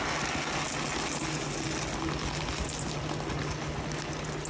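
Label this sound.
pouring granules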